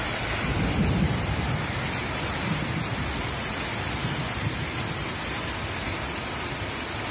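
Heavy rain pouring steadily onto a road, a loud even hiss, with a low rumble about half a second in.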